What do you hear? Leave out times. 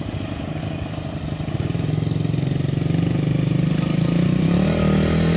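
Small dirt bike engines running and being revved as the bikes ride along the street.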